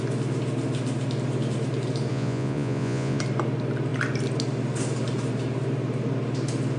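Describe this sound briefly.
Shower water running steadily in a small stall, with light drips and splashes as hands rub wet skin, over a constant low hum.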